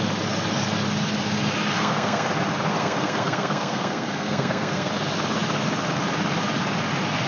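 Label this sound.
helicopter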